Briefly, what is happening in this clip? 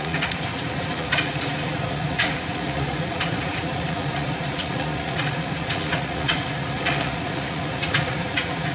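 Miele PT 5136 tumble dryer running a drying cycle: a steady motor-and-drum hum with irregular light clicks.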